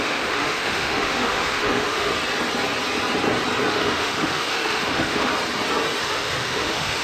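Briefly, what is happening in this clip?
Handheld sparkler gun burning, with a steady hissing spray of sparks.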